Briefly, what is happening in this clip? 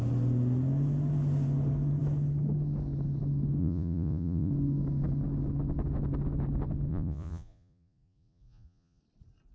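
Bass boat's outboard motor running at speed across open water, a loud steady drone with wind and water rush.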